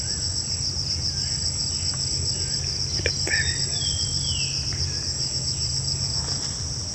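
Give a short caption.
Dense chorus of insects making a steady high-pitched trill.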